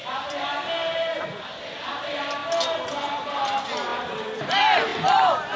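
A crowd of protesters shouting and chanting, with a few loud rising-and-falling shouts near the end.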